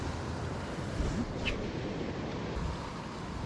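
Sea surf washing and breaking against shoreline rocks, with wind buffeting the microphone: a steady rushing noise.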